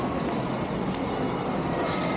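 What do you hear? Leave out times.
Steady indoor shopping-mall ambience: an even, low rumble of room noise with faint, indistinct background sounds and no sharp events.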